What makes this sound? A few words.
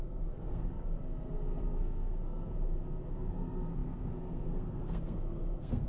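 tractor engine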